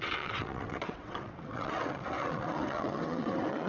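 A rough, rolling scrape-like noise that grows louder and stops abruptly near the end, with a sharp click about a second in.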